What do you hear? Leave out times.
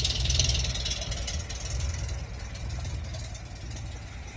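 Cammed Chevrolet 292 inline-six engine idling, a steady low rumble.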